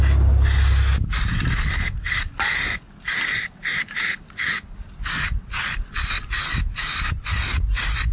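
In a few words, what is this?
spray can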